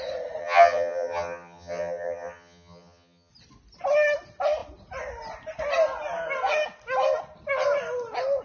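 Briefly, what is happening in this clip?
A pack of hounds baying and howling on a trail, several voices overlapping in long bouts.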